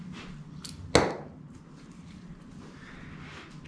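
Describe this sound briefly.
Small metal clicks and scrapes from an orthopaedic depth gauge being worked in and withdrawn from a screw hole in a steel bone plate on a model femur.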